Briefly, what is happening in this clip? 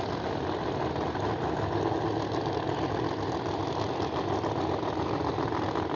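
Drag race cars' engines running steadily at idle, with no revving.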